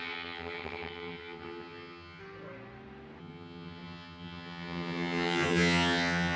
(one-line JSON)
{"title": "Jacksons Ln, Scarborough, UK - Barry Sheene Classic Races 2009 ...", "date": "2009-05-23 14:00:00", "description": "Barry Sheene Classic Races 2009 ... 400 race with 125 ... 250 ... 400 ... one point stereo mic to minidisk ...", "latitude": "54.27", "longitude": "-0.41", "altitude": "144", "timezone": "GMT+1"}